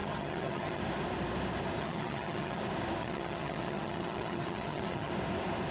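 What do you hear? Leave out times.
A JCB backhoe loader's diesel engine runs steadily under working load as the backhoe arm swings out and reaches down into the mud.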